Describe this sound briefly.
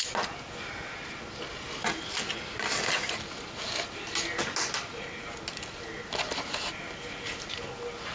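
Unpacking noise: scattered sharp clicks and brief rustles of plastic and cardboard as a new camcorder is handled and its box is rummaged.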